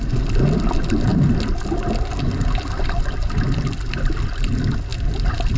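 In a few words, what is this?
water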